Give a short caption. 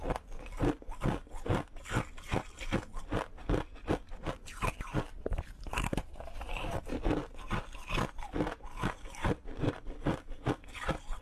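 Foam ice being bitten and chewed.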